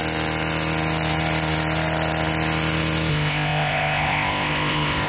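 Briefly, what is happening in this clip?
Stihl KM131R KombiSystem power head's small four-stroke (4-MIX) engine running at a steady speed, driving the FH-KM hedge trimmer cutter bar.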